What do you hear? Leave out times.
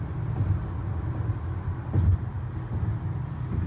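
Road noise inside a car cabin at highway speed: a steady low rumble of tyres and engine, with a few brief knocks.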